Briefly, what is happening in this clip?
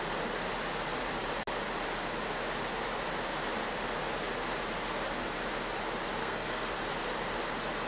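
Steady, even rush of churning water from a ship's wake behind the stern, with no change in level.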